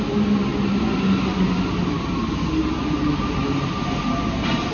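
Alstom NS-93 rubber-tyred metro train pulling into a station platform. There is a steady rolling rumble and a low motor whine whose pitch drifts downward as the train slows.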